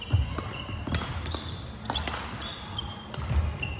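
Badminton rally on a wooden sports-hall floor: sharp racket-on-shuttlecock hits several times, short high squeaks of court shoes on the floor, and thudding footsteps.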